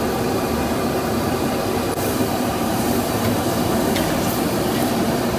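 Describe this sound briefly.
Steady roar of a street-stall gas wok burner under noodles being stir-fried.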